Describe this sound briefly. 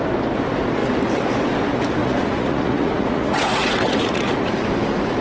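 Steady outdoor wash of pool water and wind noise.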